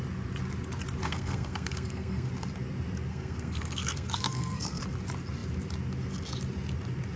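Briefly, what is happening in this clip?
Baby monkey chewing and crunching a crisp snack: scattered small crunchy clicks, over a steady low hum.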